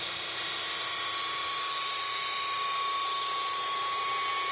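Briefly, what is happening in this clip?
GE 9-inch DC electric motor spinning steadily, a constant high whine over a hiss.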